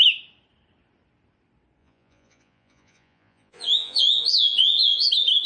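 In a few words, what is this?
grosbeak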